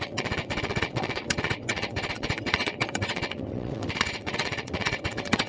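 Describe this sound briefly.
Hand hammer striking a red-hot steel bar on an anvil.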